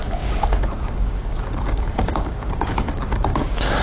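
Typing on a laptop keyboard: light, irregular key clicks, quiet, with a quicker run of them in the second half.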